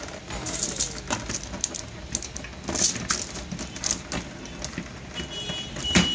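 Plastic drawers of a Napolly plastic drawer cabinet being slid into the frame by hand: a run of hollow plastic knocks, scrapes and clatters, the loudest knock near the end.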